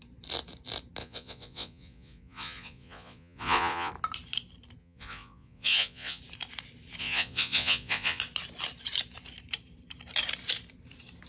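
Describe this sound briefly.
Toy play-food pieces being cut apart with a plastic toy knife: the velcro joins rip apart with a rasping tear.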